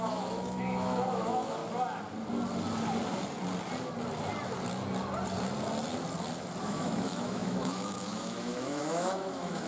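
Several demolition derby cars running hard, their engines revving up and down as they push against each other in the dirt, with crowd voices mixed in.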